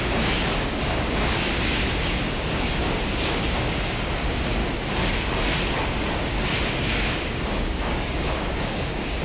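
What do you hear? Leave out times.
New York City subway train running past the platform at speed. It makes a loud, steady rumble with a repeating clatter of wheels over the rail joints.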